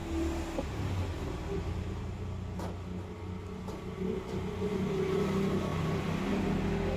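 A motor vehicle engine running: a low, steady hum that grows a little louder partway through.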